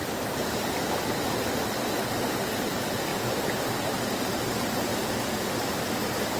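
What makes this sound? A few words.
stream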